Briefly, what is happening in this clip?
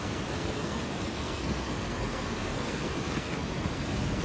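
Small surf breaking and washing up a sandy beach in a steady rush, with wind on the microphone.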